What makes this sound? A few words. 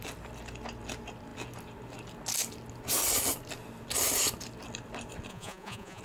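slurping noodles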